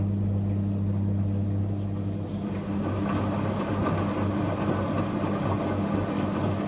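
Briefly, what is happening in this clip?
Beko WME8227W washing machine draining during its spin-drain stage: the drain pump hums steadily.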